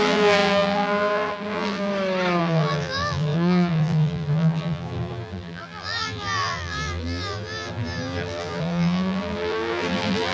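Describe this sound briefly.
Rally car engine revving up and down over and over as the car slides and spins on tarmac, with tyres squealing at times.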